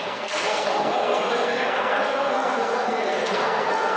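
Table tennis rally: the ball knocking off bats and table, with more ball knocks from other tables echoing in a large hall.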